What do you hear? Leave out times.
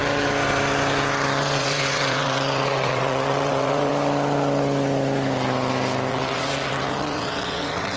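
Off-road 4x4 engines labouring under load in deep snow, with tyres churning.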